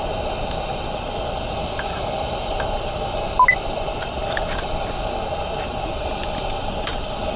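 Wood fire burning under a roasting rack, with a steady hiss and scattered crackles and pops. A short rising chirp stands out about three and a half seconds in.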